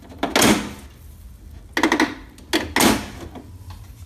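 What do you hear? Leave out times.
Plastic filters of a Panasonic wall-mounted split air conditioner being fitted back in with light clicks and rattles.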